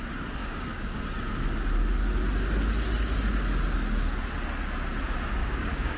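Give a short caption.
City bus idling at a stop amid street traffic.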